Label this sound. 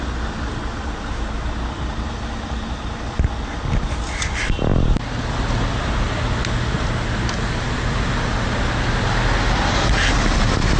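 car horn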